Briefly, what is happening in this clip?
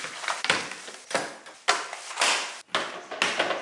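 A wooden board thuds into a pickup truck bed.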